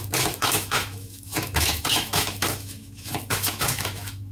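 Oracle cards being handled: a quick, irregular run of light card flicks and slaps that stops about four seconds in.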